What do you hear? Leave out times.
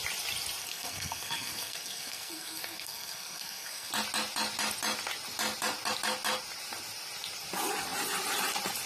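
Chopped onion, garlic and whole coriander seeds sizzling in hot oil in a steel pan.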